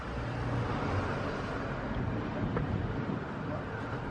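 City street traffic: cars driving past, a steady rumble of engines and tyres.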